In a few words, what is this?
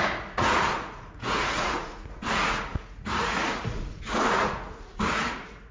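hand saw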